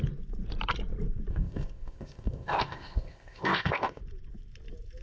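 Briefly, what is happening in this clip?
Water sloshing and gurgling around the camera, with frequent sharp clicks and knocks scattered through it.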